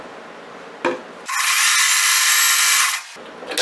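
Sewing machine running steadily at speed for just under two seconds as it stitches a short seam joining two quilt squares, starting and stopping abruptly. A single click comes about a second in.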